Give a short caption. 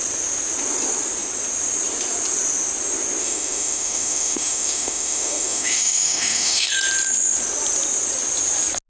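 Rainforest insect chorus: a steady, high-pitched shrill with a faint pulsing.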